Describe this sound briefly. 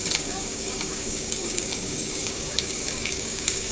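Gringas (tortillas topped with melted cheese and fried meat) frying in oil in a skillet: a steady sizzle with scattered sharp pops and crackles of spattering fat.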